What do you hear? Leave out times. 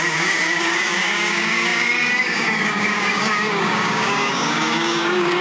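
Racing go-kart engines: two karts running close together on track, their engine notes overlapping and repeatedly rising and falling in pitch as they accelerate and ease off.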